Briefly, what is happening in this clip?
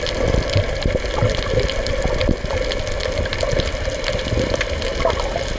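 Underwater sound picked up by a camera held just below the surface: a steady muffled water noise with many scattered sharp clicks.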